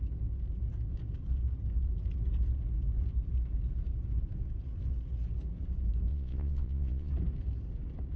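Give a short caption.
Car driving, heard from inside the cabin.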